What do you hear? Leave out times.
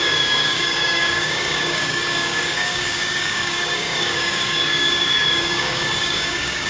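Handheld electric car polisher running with a steady whine as its pad buffs the paint on a car's bonnet.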